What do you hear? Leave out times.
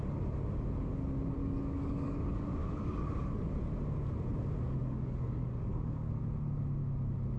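Cabin sound of a 2017 Subaru WRX STI's turbocharged 2.5-litre flat-four driven hard.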